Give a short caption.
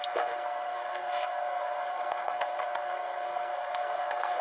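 Clicks and knocks of a UTG Bug Buster rifle scope and its metal ring mounts being handled and fitted.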